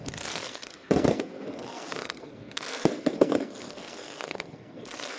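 Aerial fireworks firing and bursting: sharp bangs with a trailing echo about a second in, several in quick succession around three seconds, and another near the end.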